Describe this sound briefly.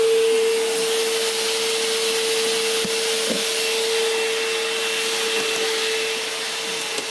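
Bissell CleanView Helix bagless upright vacuum cleaner running on carpet, a steady motor whine over the rush of air.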